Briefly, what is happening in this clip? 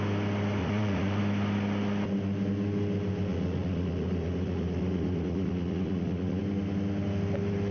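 Propeller aircraft engines droning steadily, heard from inside the cockpit, with a constant low hum and a few steady overtones.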